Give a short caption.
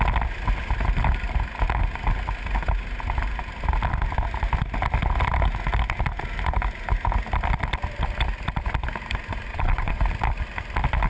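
Go-kart engine running at racing speed, heard close up with heavy wind buffeting on the onboard microphone.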